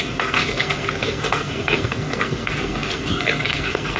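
Hands handling and opening a small cosmetic package: scattered light clicks, taps and rustles.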